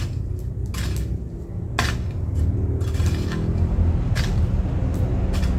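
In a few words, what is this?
garden tool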